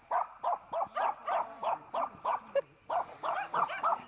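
Dog barking in a rapid, unbroken string of short, high-pitched barks, about four a second.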